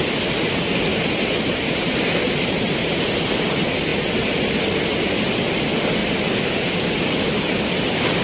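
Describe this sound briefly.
Steady, unbroken rush of river water pouring through a weir.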